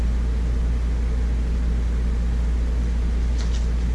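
Steady low mechanical drone of a running machine, with a brief light rustle of a book's pages being handled about three and a half seconds in.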